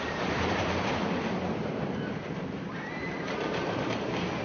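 A carnival ride's cars rolling along a rail track, a steady rumble that swells about half a second in, with a few brief high wheel squeals.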